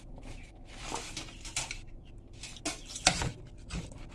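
Scattered small clicks and scrapes at an irregular pace from pliers and hands working the skin off a puffer fish on a cutting board.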